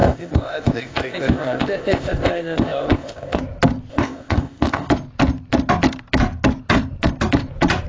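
A round-edged keser (carving adze) chopping into mulberry wood, hollowing out the bowl-shaped body of a bağlama. It strikes rapidly and evenly, about four chops a second.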